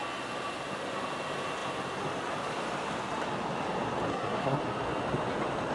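Cars driving across a railway level crossing, their tyres rumbling and knocking over the rails, getting louder in the second half. A thin steady high whine runs underneath.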